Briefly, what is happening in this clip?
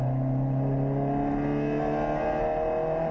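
Peugeot 106 F2000/12 rally car's four-cylinder engine, heard from inside the cabin, driven hard.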